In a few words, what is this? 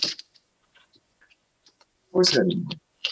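keyboard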